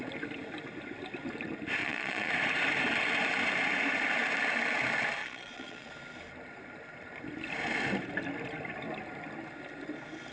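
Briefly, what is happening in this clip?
Scuba diver's own regulator breathing heard underwater.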